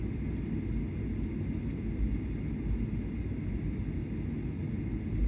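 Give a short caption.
Cabin noise of a Boeing 737-800 taxiing: a steady low rumble from its CFM56 engines at taxi power and the rolling wheels, with a faint steady whine and a few soft thumps.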